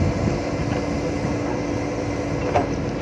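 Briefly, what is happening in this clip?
JCB backhoe loader's diesel engine running steadily while the backhoe arm digs, with a few sharp knocks along the way.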